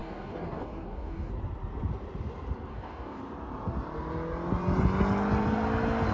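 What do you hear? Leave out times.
Safety car's engine heard across the circuit, accelerating.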